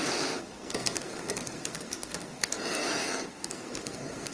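Typing on a laptop keyboard: faint, scattered key clicks, with two short soft hisses at the start and again about three seconds in.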